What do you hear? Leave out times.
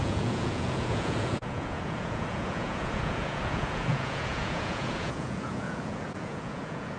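Sea surf breaking and washing up a black sand beach.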